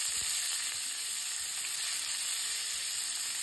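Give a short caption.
Sliced onions and chopped ginger dropped into hot oil, ghee and cumin in a stainless-steel kadai.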